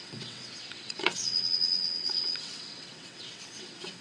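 A bird calling: one steady, high, whistle-like note of a little over a second, starting about a second in. Faint knocks of objects handled on the table are heard around it.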